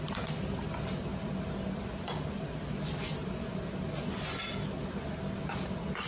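Metal spoon clinking against a stainless steel funnel on a glass mason jar as ground cumin is worked through it. The sharpest clinks come near the end. Before them there are a few light clicks and a short rustle over a low steady hum.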